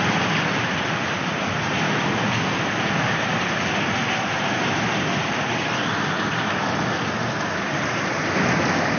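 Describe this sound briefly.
Steady rain falling on rooftops, an even hiss that holds at one level throughout.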